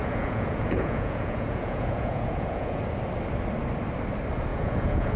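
Steady outdoor rumble of wind on the microphone and passing road traffic, with one sharp knock a little over half a second in and a few softer knocks near the end.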